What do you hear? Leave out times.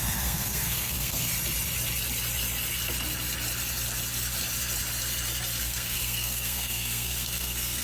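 Garden hose spraying steadily onto an air-conditioner condenser coil, the stream spread by a thumb over the hose end, washing packed dirt out of the fins.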